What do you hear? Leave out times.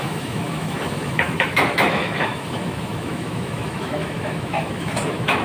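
Commercial kitchen noise: a steady roar with a low hum, broken by a few short, sharp clatters of metal.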